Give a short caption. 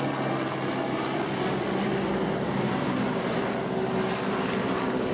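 Light helicopter flying low overhead, with its rotor and turbine running and a high steady whine on top.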